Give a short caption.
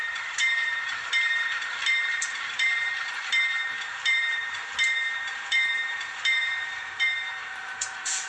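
Sound-decoder recording of a GE Dash 8 diesel locomotive played through the small speaker of an N scale model.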